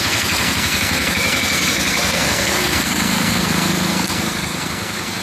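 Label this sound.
rain and traffic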